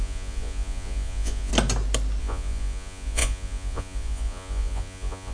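A scattering of light, sharp clicks from metal tweezers and a soldering-iron tip against the flashlight's LED board as a wire is desoldered and pulled free. Most come in a cluster about one and a half seconds in, with single clicks after, over a steady low hum.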